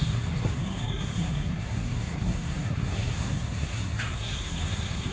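Steady low rumble of wind on the microphone over street traffic noise, with a few faint high whistles.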